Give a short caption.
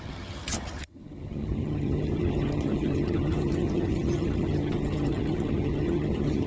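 Steady low rumble inside a parked airliner's cabin while it is being deiced.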